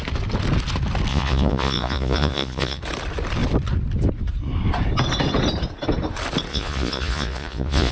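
Glass bottles and other recyclables clinking, knocking and rattling together as a recycling bin is rummaged through by hand, over a constant low rumble. The sharp ringing clinks come in clusters from about one and a half seconds in.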